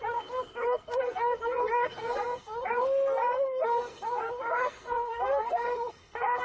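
A pack of beagles baying on a rabbit's scent: several hounds' voices overlap in a continuous chorus of short yelps, with a few longer drawn-out bays.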